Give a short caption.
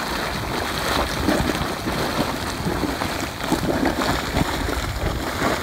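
Blue Mud Steam Vent, a muddy hot-spring vent, hissing and gurgling as steam sputters out of it, with many small pops.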